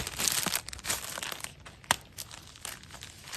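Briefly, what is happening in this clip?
A cat biting and clawing at a clear plastic zip-top bag of dry cat treats, crinkling and tearing the plastic in irregular bursts.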